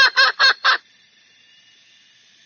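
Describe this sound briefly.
Junglefowl calls from a trapper's lure recording.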